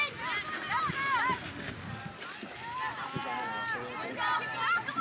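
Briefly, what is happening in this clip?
Several young female voices calling and shouting during a soccer match, in short overlapping calls, with a few brief thumps among them.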